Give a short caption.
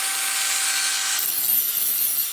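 Electric angle grinder running at speed, its abrasive disc grinding a steel cleaver blank cut from a chainsaw guide bar. A steady motor whine sits under a harsh hiss of disc on steel.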